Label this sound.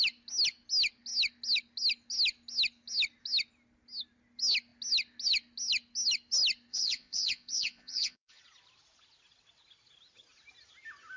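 chick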